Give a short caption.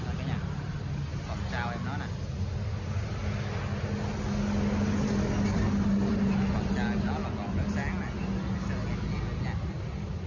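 Kubota L1-33 tractor's diesel engine running.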